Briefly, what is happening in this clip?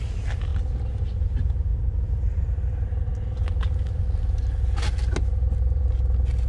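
Mitsubishi Pajero Mini Turbo's 659 cc turbocharged four-cylinder engine idling steadily.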